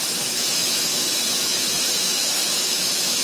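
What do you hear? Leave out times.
Steady, loud machine noise filling a factory hall: a constant high hiss over a rumble, with no change or break.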